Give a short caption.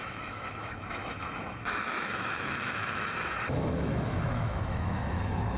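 Surface-to-air missiles launching from vertical tubes.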